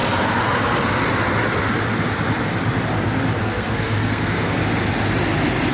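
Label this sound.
engine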